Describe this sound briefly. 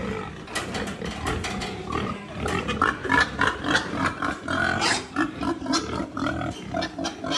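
Boar grunting as it moves along sows in stalls.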